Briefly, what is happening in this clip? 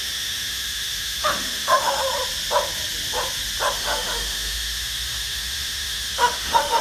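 A dog barking in two short runs of barks.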